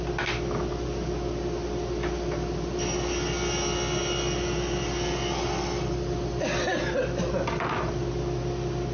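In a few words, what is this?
table saw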